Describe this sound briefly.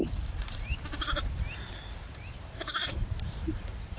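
Sheep bleating.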